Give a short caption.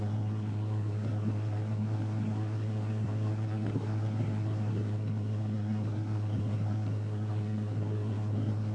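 Motorcycle engine running steadily at cruising speed, heard from the rider's helmet, as a constant low drone with no revving or gear changes.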